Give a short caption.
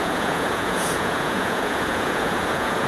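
Shallow river water rushing over a low ledge, a steady splashing whitewater rush with no letup.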